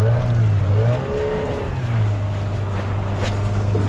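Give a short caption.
Outboard motor running at low speed.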